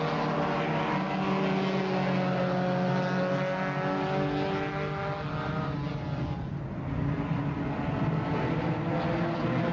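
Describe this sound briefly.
A pack of four-cylinder stock cars racing on an oval, their engines running at high revs, several at once, with the pitch swelling and falling as they come round and pass.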